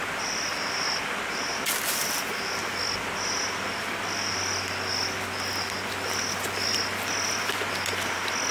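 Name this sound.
insect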